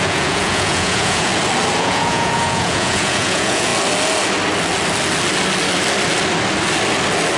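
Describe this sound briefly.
Many demolition derby cars' engines running and revving together in a loud, steady din.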